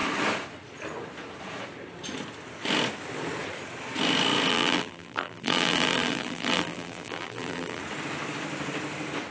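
Industrial sewing machine stitching through fabric in several short runs, starting and stopping as the fabric is guided; the longest, loudest runs come in the middle.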